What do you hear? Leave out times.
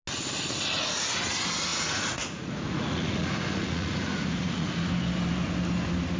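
Gas welding torch flame hissing steadily as it heats a steel pipe and melts in a filler rod, with occasional sharp crackling pops.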